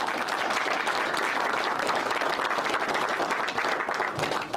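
Audience applauding: many hands clapping in a steady patter that stops near the end.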